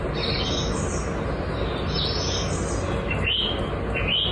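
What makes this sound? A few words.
bird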